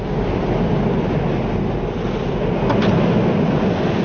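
Steady rushing of sea and wind, growing slightly louder at first, with two faint clicks about three seconds in.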